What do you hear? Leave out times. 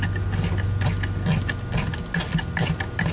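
Hand screwdriver turning new screws into the bowl cover of a Holley 1904 one-barrel carburetor: a run of small, irregular metal clicks and scrapes over a low steady hum.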